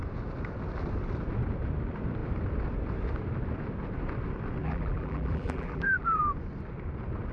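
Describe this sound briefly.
Steady rumbling hiss of wind buffeting a phone microphone outdoors.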